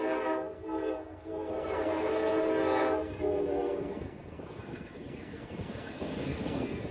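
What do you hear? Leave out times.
Freight locomotive's air horn sounding for a grade crossing as the train approaches: two long blasts.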